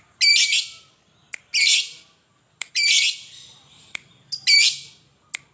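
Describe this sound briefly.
Lovebird calling.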